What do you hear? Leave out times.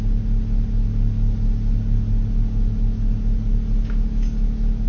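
A steady, loud low-pitched hum with a fast, even pulse, unchanged throughout.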